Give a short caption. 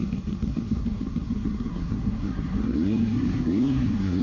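2002 Honda Hornet 600's inline-four engine, breathing through a Danmoto GP Carbon aftermarket exhaust, idling and being blipped.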